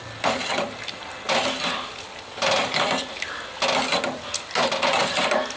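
Metal spoon stirring mung bean porridge in a stainless steel pot, scraping and knocking against the pot's bottom and sides in irregular strokes about once a second.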